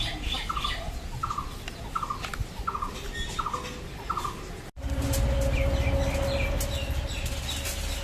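Bird calling, the same short chirp repeated about twice a second. After a cut about four and a half seconds in, aluminium foil crinkles as it is cut off the roll with scissors, with a faint steady hum and a few higher bird chirps.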